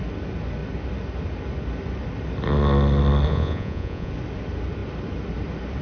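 A man's low, drawn-out "mmm" hum lasting about a second near the middle, over faint steady room noise.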